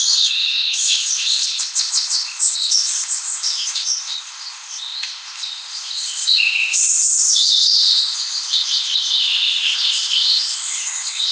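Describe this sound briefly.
Songbirds singing.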